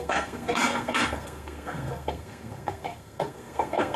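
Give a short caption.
Steel plate knocking and clattering against the counter while a thick jaggery mixture is pressed and spread flat on it by hand and with a rolling pin: many irregular sharp knocks.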